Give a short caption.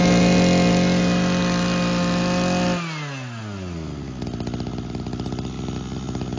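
Robin NB255 25cc two-stroke brush cutter engine running.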